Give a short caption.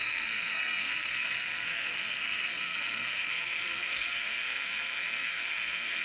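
Sound decoder in an HO-scale Athearn Ready To Roll diesel locomotive playing diesel engine running sounds through its small speaker.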